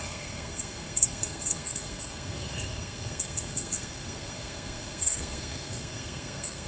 Excerpt from overnight recording. Microphones attached to a tree facing a wildlife pond in a remote forested area. The pond is surrounded by pine trees and the constant sound of wind in the trees. The night was also cold and relatively quiet and the recording setup was not ideal for a quiet soundscape. Never-the-less, this excerpt captures the pre-dawn soundscape at about 5 am, with pileated woodpecker calls and woodpecker drumming, crows and other birds not yet identified.
Arkansas, United States of America